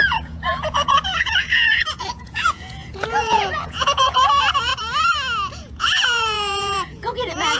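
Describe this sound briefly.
A toddler laughing in repeated bursts, with a woman laughing along.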